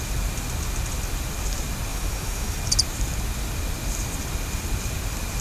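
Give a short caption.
Outdoor ambience through a trail camera microphone.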